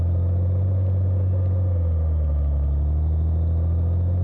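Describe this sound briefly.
Timberjack 460 skidder's diesel engine heard close up at its exhaust stack, running loud at high revs.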